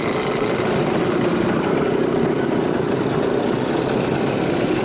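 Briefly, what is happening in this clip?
Vintage Jawa and ČZ two-stroke motorcycles riding past one after another in a slow column. Their engines run steadily, with no sudden revving.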